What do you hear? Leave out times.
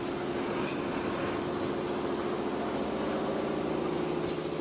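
Machinery of a 5-gallon bottled-water filling line running, with a steady hum and hiss throughout.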